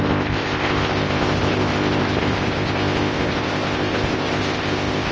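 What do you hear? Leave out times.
Steady rush of wind on the microphone mixed with the running noise of a moving vehicle, heard from on board while travelling along a road.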